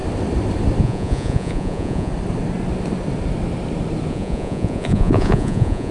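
Long-handled beach sand scoop digging and lifting wet sand, against steady wind noise and surf with a faint low hum. About four and a half seconds in comes a short, louder scrape and rattle as the loaded scoop is raised and shaken.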